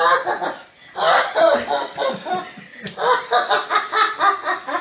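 An older woman laughing heartily in three bouts of rapid, breathy 'ha-ha' pulses. The last and longest bout starts about three seconds in.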